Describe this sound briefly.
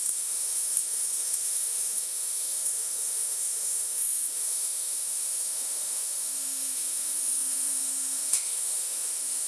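1980 Hoover Constellation 867A canister vacuum cleaner running steadily: a rushing hiss of air drawn through its hose over a steady low motor hum.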